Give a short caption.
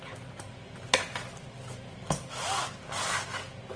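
A cardboard box of Personna GEM single-edge razor blades being handled and opened.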